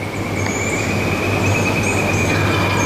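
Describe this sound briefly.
Songbirds singing with many short high chirps and trills over a steady rushing background.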